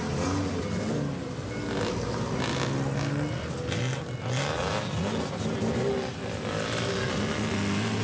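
Straight-piped exhausts of lowered old cars revving as they drive slowly out, one after another. The engine note rises and falls in repeated blips.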